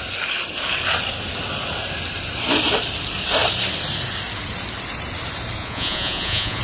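Garden hose with a brass jet nozzle spraying water onto a bare GM 5.3 V8 engine's valve cover and block, a steady hiss that swells in patches as the jet sweeps over the metal. The engine is being rinsed of degreaser and grease.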